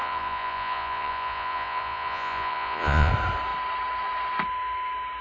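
Steady 1 kHz test tone from a bench test radio's speaker, over a constant hiss of radio noise. A short low rumble of handling noise comes a little past two and a half seconds in, and a single click near the end.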